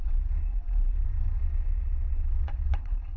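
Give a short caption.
Suzuki QuadSport 250 ATV engine running close to the frame-mounted microphone, a heavy low rumble.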